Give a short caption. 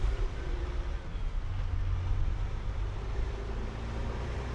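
Peterbilt semi truck's diesel engine pulling a tanker trailer: a low steady run at crawling speed.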